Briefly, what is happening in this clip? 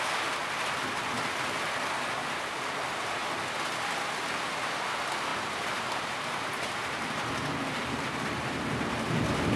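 Steady heavy rain falling on a roof and running off its edge.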